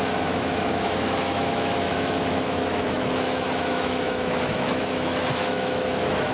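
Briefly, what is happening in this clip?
Cabin cruiser running at cruising speed: a steady engine drone holding several even tones over a constant wash of wind and rushing water.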